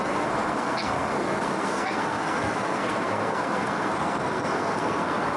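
Short, slightly falling waterbird calls, about one a second through the first half, over a steady background hiss.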